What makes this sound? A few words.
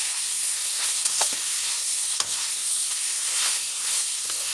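frying food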